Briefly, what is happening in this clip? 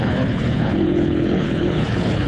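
Off-road dirt bike engine under hard riding.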